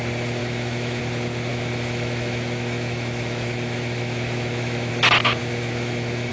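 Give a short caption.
Extra 300 aerobatic plane's six-cylinder Lycoming engine and propeller running at a steady cruise, a constant drone heard inside the cockpit.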